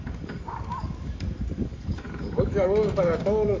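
A low rumble of wind buffeting the microphone, with a few small clicks. A man's voice starts talking about two-thirds of the way in.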